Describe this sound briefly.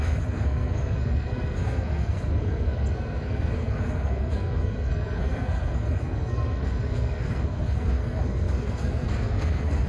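Freight train cars rolling past on the rails.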